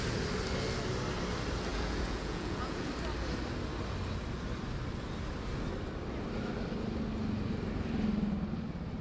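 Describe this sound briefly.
Traffic on a city street heard from a moving bicycle.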